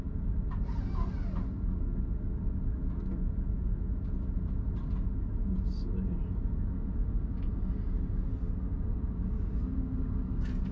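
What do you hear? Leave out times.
Diesel engine of a John Deere knuckleboom log loader idling steadily, heard from inside the cab.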